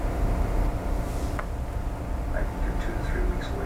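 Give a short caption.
Film soundtrack playing back from a LaserDisc: a steady low rumble with faint, broken dialogue over it.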